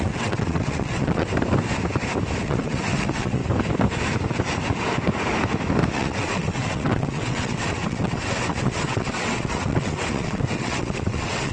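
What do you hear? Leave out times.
Steady rushing wind on the microphone at the open window of a fast-moving vehicle, with the vehicle's running noise underneath.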